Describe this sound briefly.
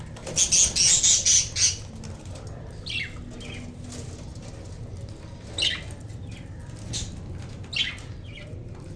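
Budgerigars giving short, downward-sliding chirps.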